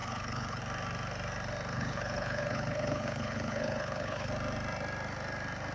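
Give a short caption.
Pasquali two-wheel walking tractor with a rear rotary tiller, its small engine running steadily under load as the tines churn the soil. Two brief sharp knocks.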